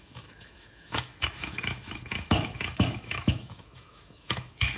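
Wooden rolling pin rolling out dough on a wooden board, with a series of light, irregular knocks and thumps of wood on wood.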